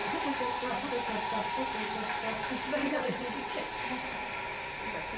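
Dump truck's engine running with a steady loud hiss as its tipper bed is raised, and a crowd's voices underneath.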